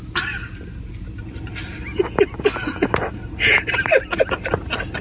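Steady low rumble of a car, heard from inside the cabin, with a few sharp knocks and rustling in the middle.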